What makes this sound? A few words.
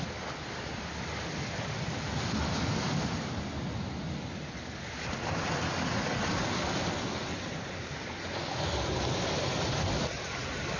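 ocean waves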